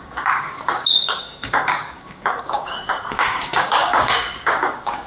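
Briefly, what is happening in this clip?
Table tennis ball clicking off rackets and the table in rallies, the clicks coming in runs with short pauses between points.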